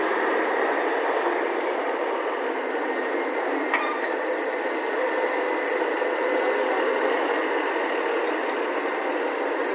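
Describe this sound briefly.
Volvo crawler excavator's diesel engine running under load while it digs soil and loads a tipper truck, a steady mechanical din. A few sharp knocks cut through it.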